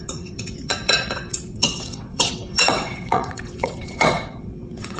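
Metal forks clinking against a glass mixing bowl as shredded pork is scooped out: a string of irregular clinks, the loudest about four seconds in.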